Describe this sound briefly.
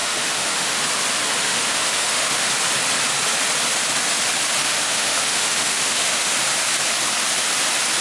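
Shallow river water rushing over flat bedrock and cascading into a round hole in the riverbed.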